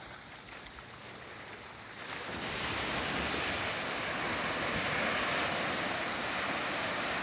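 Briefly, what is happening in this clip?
Ocean surf.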